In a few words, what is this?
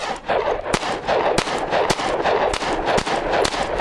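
pistol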